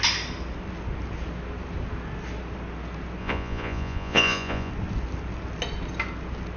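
Small glass bowls being set down on a hard tabletop, giving several separate sharp clinks with a short ring; the loudest comes a little past the middle.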